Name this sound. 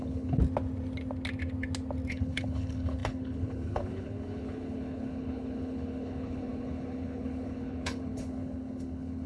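electric motor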